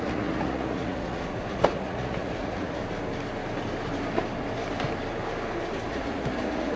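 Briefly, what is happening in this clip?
Steady mechanical hum with several held tones that shift in pitch now and then, growing a little louder.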